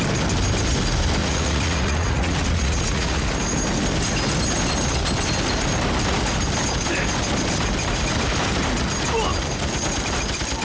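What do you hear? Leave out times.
Dense battle gunfire: rifles and machine guns firing in a rapid, continuous crackle.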